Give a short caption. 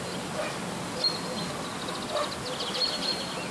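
Small songbirds singing.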